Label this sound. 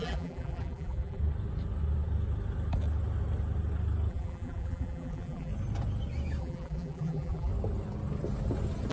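truck engine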